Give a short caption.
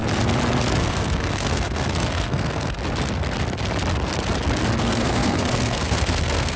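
Wind rushing over the microphone of a Yamaha maxi-scooter being ridden along a road, with the engine's note underneath rising a few times.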